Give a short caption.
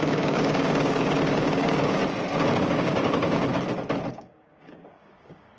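Twin-engine go kart's two single-cylinder Honda-clone engines running steadily under load.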